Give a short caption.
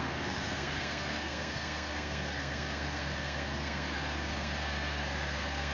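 Band sawmill running with a steady mechanical drone and a steady high tone, its blade sawing through a large log.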